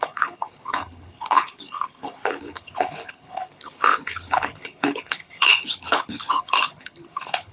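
Close-miked biting and chewing of thin slabs of red shale stone: a quick, uneven series of sharp cracks and crunches in the mouth.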